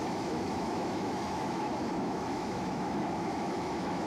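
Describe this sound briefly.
Singapore MRT train running at speed, heard from inside the carriage: a loud, steady rumble and rail noise with a constant hum.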